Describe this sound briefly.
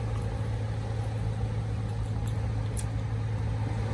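Steady low hum of a running engine in the background.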